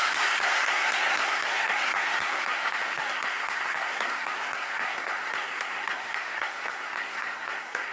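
Audience applause in a hall, slowly easing off, with one person close to the microphone clapping steadily about four times a second, louder than the rest.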